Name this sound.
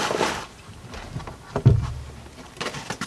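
flex duct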